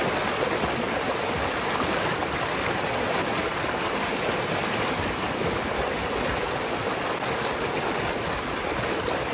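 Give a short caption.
Pond water rushing steadily through a breach cut in a beaver dam, pouring out in a foaming torrent as the flooded pond drains.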